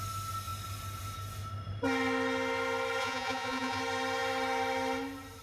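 Indian Railways train running on a curve, heard from a coach doorway, with a steady low rumble and a thin steady whine. About one and a half seconds in, the train's horn blows one long, steady blast of about three seconds, then the running noise carries on.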